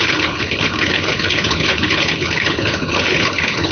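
A hailstorm with heavy rain pelting down: a dense, steady clatter of countless small impacts.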